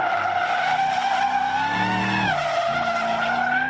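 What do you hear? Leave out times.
Porsche Panamera driven hard.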